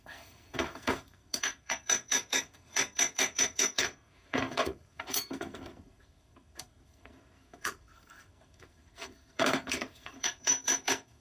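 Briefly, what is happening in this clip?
Small hammer tapping on the metal of a Lewin combination plane to drive out its steel fence shafts, which are stuck fast.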